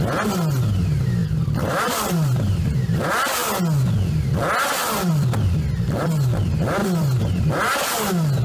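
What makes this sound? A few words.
motorcycle exhaust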